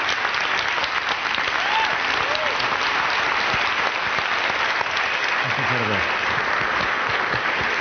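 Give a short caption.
A large audience applauding steadily.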